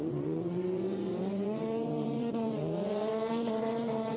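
Ice race car engines revving hard, the pitch dipping and climbing again twice as the throttle is lifted and reapplied, then holding high and steady through the second half.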